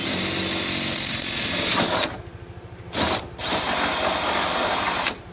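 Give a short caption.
Ryobi cordless drill drilling into a car's rear fender at the wheel arch, running in three bursts with a steady whine that winds up and down, and a brief trigger blip between the first two.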